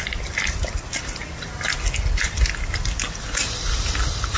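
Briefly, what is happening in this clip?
German shepherd puppy chewing a raw chicken leg quarter: irregular bites and crunches on the meat and bone.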